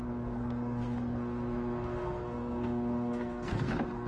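A steady low hum runs throughout. Near the end comes a short clatter as the lid of a wooden drop mailbox is opened.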